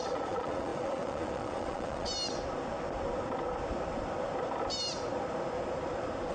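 American pika calling: three short, high-pitched squeaks about two and a half seconds apart.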